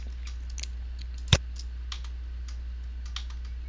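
About a dozen light, irregular clicks from a computer mouse and keyboard, one louder about one and a half seconds in, over a steady low hum.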